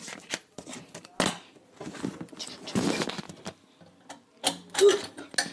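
Hand-handling noise of metal scissors on a paper-covered desk: a string of clicks, taps and knocks with some paper rustling, the two loudest knocks about a second in and about four and a half seconds in.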